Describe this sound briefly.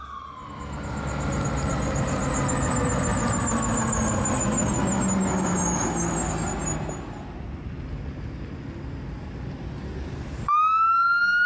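Emergency vehicle sirens wailing, rising and falling.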